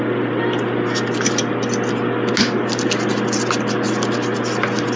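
Light scraping and small clicks of a screwdriver working the screws in the cast-iron ball joint of a vintage Emerson fan, with one sharper click about two and a half seconds in, over a steady low hum.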